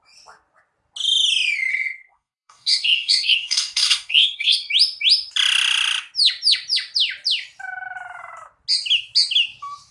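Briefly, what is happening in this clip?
Asian pied starling (jalak suren) singing: a loud, varied run of phrases with short gaps, mixing whistled glides, several of them falling.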